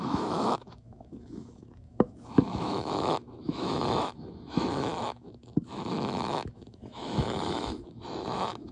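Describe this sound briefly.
Argo cornstarch squeaking and crunching as a spatula scoops and presses into a pile of the powder.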